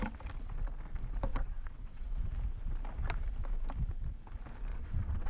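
Mountain bike descending a rocky, gravelly singletrack: tyres crunching and the bike rattling, with scattered sharp clicks and knocks as it goes over stones. Underneath is a heavy, steady rumble of wind on the camera microphone.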